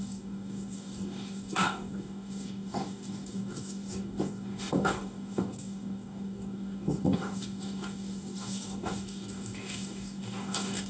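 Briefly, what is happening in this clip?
Kitchen knife clicking and tapping against a plastic cutting board while trimming raw chicken meat off the bone.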